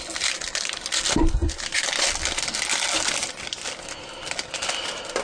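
Foil wrapper of a Topps Chrome football card pack being torn open and crinkled by hand: a run of sharp crackles, loudest in the middle and thinning out near the end.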